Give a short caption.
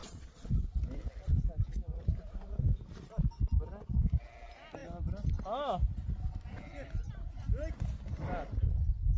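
Sheep and goats of a herd bleating, several separate wavering bleats over a low rumble and scattered knocks.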